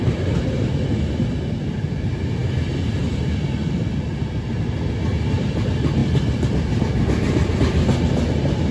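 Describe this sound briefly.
Intercity Notte night train's passenger coaches rolling past: a steady rumble of wheels on rail with clickety-clack over the rail joints.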